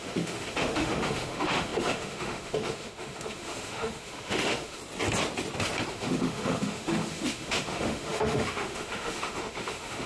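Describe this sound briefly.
Goats in a wooden pen: a few short calls and scattered knocks and shuffling.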